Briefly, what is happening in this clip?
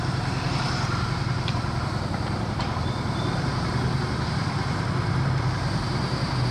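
Honda Shadow 750 motorcycle's V-twin engine running at low speed in an underground car park.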